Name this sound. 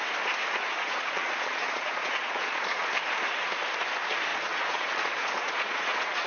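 applause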